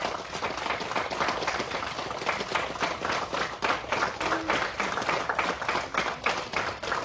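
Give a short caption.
A small crowd applauding: many hands clapping steadily and unevenly.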